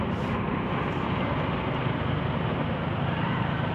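Motorcycle and scooter engines idling in stopped, jammed traffic: a steady low engine hum under an even hiss of traffic noise.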